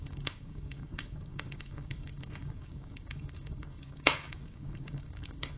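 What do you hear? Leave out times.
Campfire crackling: frequent small snaps over a steady low rumble.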